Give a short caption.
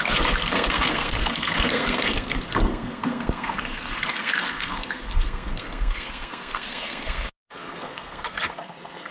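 Running water splashing steadily.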